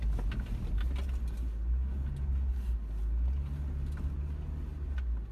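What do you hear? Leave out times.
Old Daihatsu off-roader driving over rough, slippery ground: a steady low engine and drivetrain rumble with scattered knocks and rattles.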